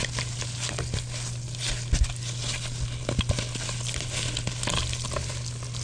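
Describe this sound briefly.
Gym chalk soaked in water being crushed and crumbled by hand: a dense run of small wet crackles and crunches.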